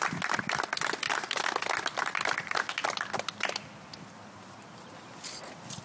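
A small group clapping after an award citation is read, with the applause stopping a little under four seconds in.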